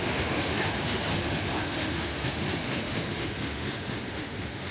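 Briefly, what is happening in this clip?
Freight train of loaded open-top gondola wagons rolling past close by: a steady rumble and clatter of steel wheels over the rail joints.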